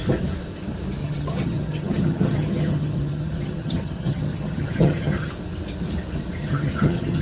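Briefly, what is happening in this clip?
Kitchen tap running into a stainless-steel sink.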